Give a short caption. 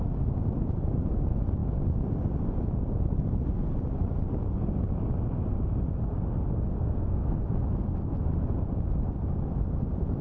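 Steady low wind rumble buffeting the microphone, with a vehicle's drone underneath and no distinct events.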